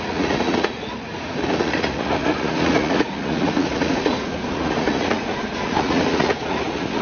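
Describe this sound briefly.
Freight cars rolling past at speed: steel wheels clicking on the rails over a steady rumble and rattle of the passing cars.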